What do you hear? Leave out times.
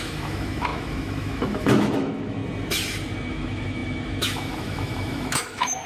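Automatic wood copy lathe running as it turns square wooden blanks into round sticks.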